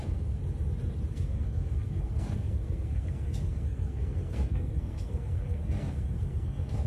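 Low, steady rumble of a 35 m Carp Navi motor yacht's engines running slowly while it manoeuvres stern-to onto the quay, with faint clicks every second or so.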